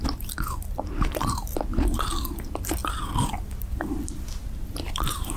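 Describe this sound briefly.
A person chewing food close to the microphone, mostly with lips closed: a dense, continuous run of small clicks and crunches from the mouth.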